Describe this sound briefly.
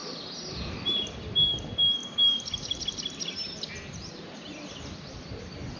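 Birds singing over a steady outdoor background hiss: a high note held and broken into quick repeated notes.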